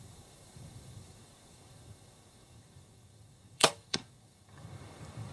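Compound bow shot: a sharp crack as the string is released about three and a half seconds in, followed about a third of a second later by a quieter thwack of the arrow striking the target.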